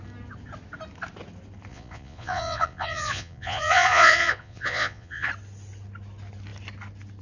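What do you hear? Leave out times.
Chickens in a crate squawking and clucking as one is picked up.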